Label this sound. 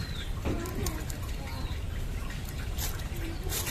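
dried chillies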